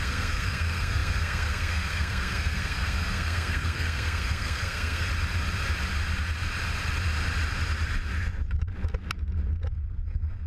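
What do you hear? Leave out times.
Loud, steady rush of wind on the camera's microphone during wingsuit flight.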